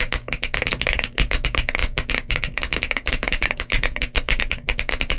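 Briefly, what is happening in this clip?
Rainy75 mechanical keyboard with KiiBOOM Topaz linear switches and ABS Cherry-profile keycaps, typed on quickly and steadily.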